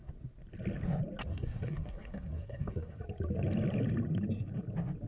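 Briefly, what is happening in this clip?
Muffled water noise picked up by a camera moving underwater: a low rumble with two long surges of sloshing, gurgling water, and a few sharp clicks in between.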